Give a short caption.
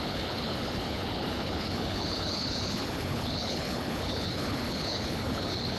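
Steady rushing outdoor background noise.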